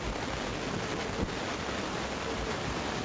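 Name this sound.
fireworks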